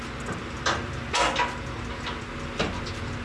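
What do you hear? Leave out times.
Clinks and knocks of metal tools and parts as someone works in the engine bay of a 1949 Willys Jeep pickup.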